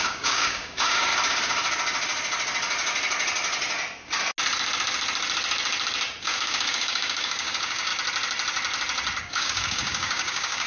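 Power impact wrench rattling as it runs in bolts on a large bolted ring flange. It starts with two short bursts, then runs in long stretches of a few seconds each with brief pauses between, and stops near the end.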